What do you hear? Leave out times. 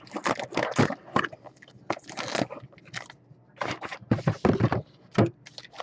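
Foil-wrapped trading-card packs and cards being handled: irregular crinkling and scraping with many small clicks and taps.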